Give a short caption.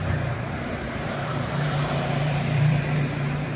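A motor vehicle passing.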